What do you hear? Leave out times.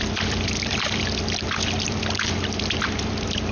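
Small, irregular splashes and drips of pond water being stirred by hand at the surface.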